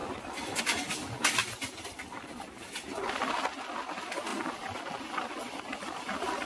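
Indian Railways passenger coach running along the track, heard from its open doorway: a steady rolling rumble of wheels on rail mixed with wind on the microphone. A couple of sharp clicks come between a half and one and a half seconds in.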